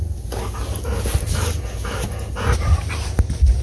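Golden retriever panting in quick repeated breaths close by, with a couple of sharp knocks near the end.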